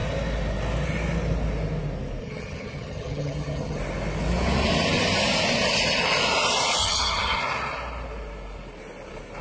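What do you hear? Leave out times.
Pickup truck driving through deep snow: its engine runs under load while the tyres churn and plough the snow, in loud swishing surges.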